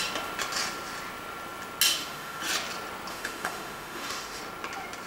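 Steel spoon clinking and tapping against a steel pan as fried gujiyas are lifted and turned: a string of light metallic clinks, about one a second.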